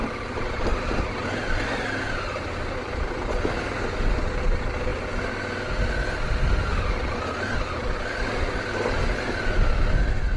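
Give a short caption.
CFMoto 800 motorcycle's parallel-twin engine running at riding speed, its note rising and falling with the throttle.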